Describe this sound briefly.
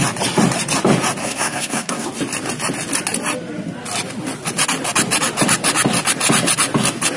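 A hand-held hacksaw blade sawing through grey PVC electrical conduit in rapid back-and-forth strokes.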